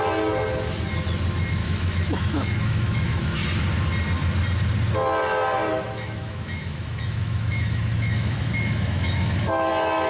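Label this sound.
train horn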